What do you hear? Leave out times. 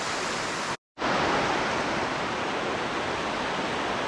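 Small mountain creek rushing steadily over rocks.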